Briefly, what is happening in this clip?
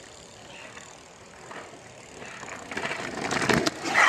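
BMX bike wheels rolling on pavement, growing louder as the bike comes closer.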